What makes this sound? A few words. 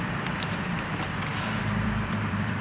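hedgehog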